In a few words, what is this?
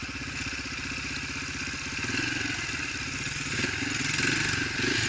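dirt bike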